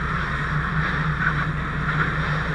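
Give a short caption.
Fire hose nozzle spraying a water stream onto a burning car's engine compartment: a steady loud hiss of water and steam.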